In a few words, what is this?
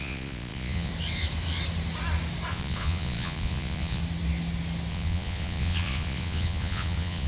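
flamingo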